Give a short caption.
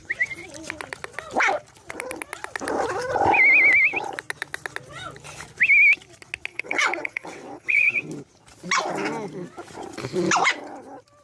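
Several puppies eating rice from a metal bowl: fast runs of wet smacking and chewing clicks. Four short, high, wavering whines cut in, along with a few short barks.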